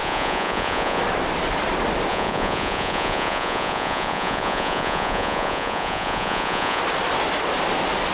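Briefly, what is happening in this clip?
Atlantic surf breaking on a sandy beach.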